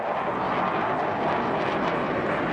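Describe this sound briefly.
Steady, loud jet engine noise from a formation of four military jets flying overhead at an air show.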